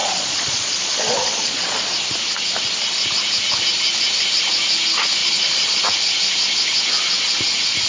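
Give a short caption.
Steady, sizzling high hiss of a midsummer cicada chorus with a fine pulsing texture, and a few faint low sloshes of water now and then.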